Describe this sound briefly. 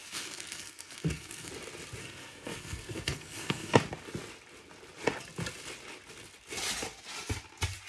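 Clear plastic wrapping crinkling as a boxed ceramic wax warmer is handled and pushed into a cardboard box, with a few sharp knocks.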